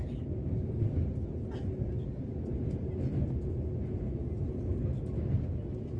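Vande Bharat Express train running at about 130 km/h over a steel truss bridge, heard from inside the coach: a steady low rumble of wheels on rails, with a few faint clicks.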